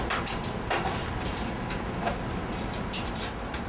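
Metal water heater strapping being pulled around the tank: a few light, sharp ticks and clicks of the thin strap, four of them in the first second and two more spaced out later.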